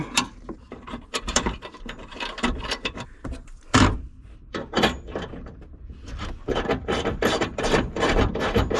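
Ratchet clicking as a bolt is wound into a roof-shelf bracket mount: scattered clicks, a sharp knock about four seconds in, then a quick regular run of about five clicks a second.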